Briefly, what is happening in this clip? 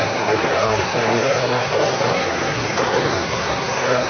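Radio-controlled street racer cars racing on a hall floor: thin high motor whines rising and falling in pitch as the cars accelerate and brake, over a steady wash of running noise, with voices murmuring in the background.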